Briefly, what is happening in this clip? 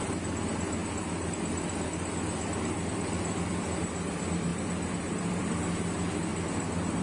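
Air-conditioner outdoor unit running: a steady low hum from the compressor under the even rushing noise of its fan.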